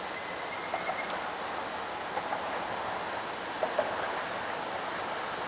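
Steady outdoor background hiss, with a few faint soft ticks, mostly in pairs about a second apart.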